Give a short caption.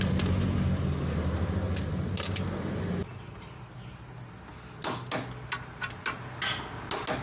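Socket ratchet wrench clicking as a lower control arm bolt is turned.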